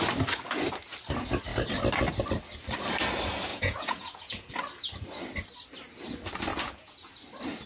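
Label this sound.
pig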